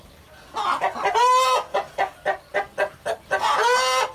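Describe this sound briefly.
Bangkok (Thai gamefowl) chickens clucking.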